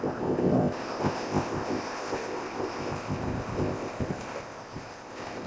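Wind buffeting the microphone over the rushing hiss of water along a sailboat's hull as it sails fast in strong wind, the noise surging irregularly with the gusts.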